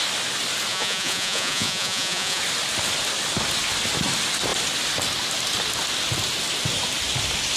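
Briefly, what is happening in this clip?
Steady hiss of falling water, like rain pattering, with a few soft knocks scattered irregularly through it.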